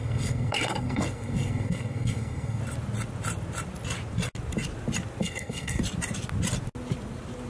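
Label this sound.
cleaver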